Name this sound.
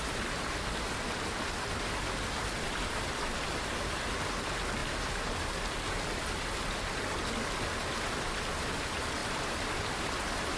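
thunderstorm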